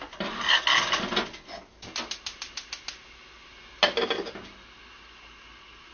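Earthenware donabe clay pot scraping and clattering as it is set onto a gas stove's metal grate, then a gas burner's igniter clicking rapidly, about eight clicks in a second, as the burner is lit. The pot's ceramic lid then clatters briefly as it is set on.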